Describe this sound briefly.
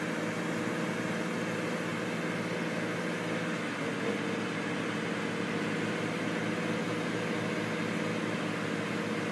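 Heavy diesel engines running steadily under load as a farm tractor tows a motor grader through mud on a cable.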